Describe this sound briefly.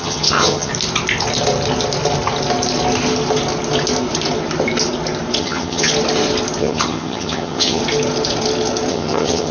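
Bathtub spout running a thin steady stream of water onto the tub floor, with small irregular splashes and clicks as a Rottweiler puppy laps at the falling water.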